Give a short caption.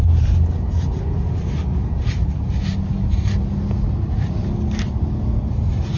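A knife slicing along a thick prickly pear cactus pad, filleting the green skin away from the white heart.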